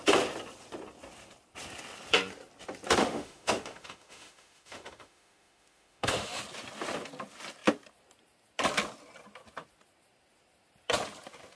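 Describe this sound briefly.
Dry palm-leaf thatch and bamboo poles crackling, rustling and clattering in irregular bursts as they are pulled apart and dragged.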